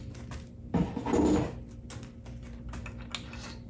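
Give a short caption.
Hand tools and small metal parts of a small-block Chevy 350 clinking and knocking as the engine is taken apart. The knocks are scattered.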